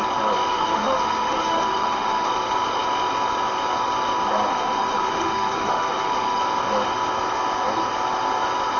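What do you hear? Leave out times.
Steady electrical hum and hiss, with a constant high tone, and faint indistinct voices now and then.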